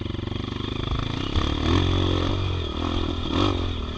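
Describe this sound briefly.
Dirt bike engine revving up and down under load as it climbs a rough trail, with repeated clattering knocks as the bike is jolted over rocks and ruts.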